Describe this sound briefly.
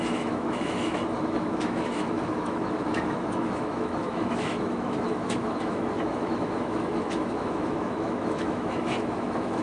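Fishing boat's engine running with a steady drone, with scattered knocks and clatter from work on deck.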